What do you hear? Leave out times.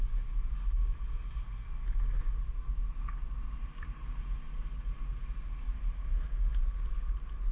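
Steady low wind rumble on the microphone, with a few light clicks and taps of small water-pump parts being handled.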